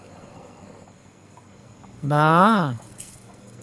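A person's voice calls out one drawn-out syllable a little over two seconds in, rising and then falling in pitch, over a low steady background hiss.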